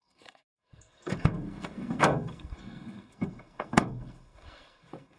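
A van's door clunking open, followed by thuds and rustling around the loaded cargo area. It starts about a second in, and the sharpest knock comes about four seconds in.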